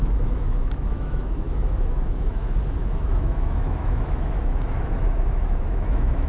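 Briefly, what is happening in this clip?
BMW 318's four-cylinder engine under hard throttle, heard from inside the cabin, its pitch shifting as the car is driven fast and held in drifts on ice.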